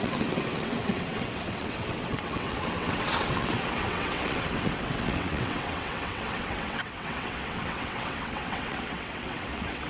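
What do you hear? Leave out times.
Roll-on roll-off freight train of flat wagons loaded with lorries running past on the next track: a steady rumble of wheels on rail with clickety-clack, slowly growing quieter as the last wagons and brake van draw away.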